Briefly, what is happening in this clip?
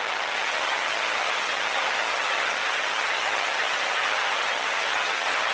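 River water flowing over shallow rocky shoals and riffles: a steady, even rush of water.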